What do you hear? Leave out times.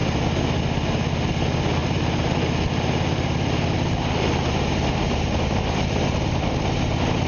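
Motorcycle engine running steadily at cruising speed on the open road, mixed with a heavy rush of wind over the bike-mounted microphone. The engine note and wind hold even throughout, with no clear shifts or revs.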